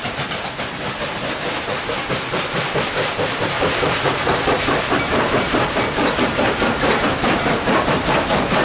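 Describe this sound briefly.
Nickel Plate Road 765, a 2-8-4 Berkshire steam locomotive, sounding its steam whistle.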